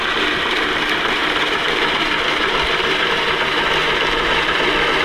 Braunschweiger Hafen, Mittellandkanal, Deutschland - Hafen Mittellandkanal
Braunschweiger Hafen, Mittellandkanal, Hydrophone, Lastschiff fährt vorbei.
Projekt: TiG - Theater im Glashaus: "über Land und Mehr - Berichte von einer Expedition zu den Grenzen des Bekannten". TiG - Theater im Glashaus macht sich 2013 auf zu Expeditionen in die Stadt, um das Fremde im Bekannten und das Bekannte im Fremden zu entdecken. TiG, seit 2001 Theater der Lebenshilfe Braunschweig, ist eine Gruppe von Künstlerinnen und Künstlern mit unterschiedlichen Kompetenzen, die professionell erarbeitete Theaterstücke, Performances, Musik und Videofilme entwickelt.
Niedersachsen, Deutschland, 15 April 2013